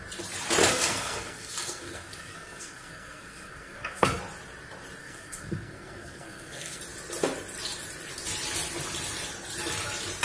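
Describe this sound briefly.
Tap water running into a stainless steel kitchen sink while a plastic bowl is washed by hand, with several sharp knocks and clatters of dishware against the sink.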